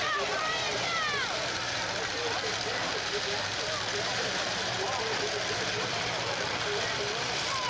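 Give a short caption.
Demolition derby cars' engines running as the wrecked cars push against one another, a steady engine drone under a crowd's constant din of voices and shouts.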